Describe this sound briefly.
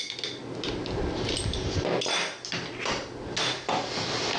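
Irregular metallic clicks and clanks of the Uk vz. 59 machine gun's barrel being worked against its receiver. The barrel is not seating straight in.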